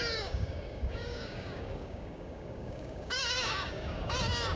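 An animal calling four times, each a quavering, bleat-like call of about half a second: one at the start, a fainter one about a second later, and two louder ones close together near the end.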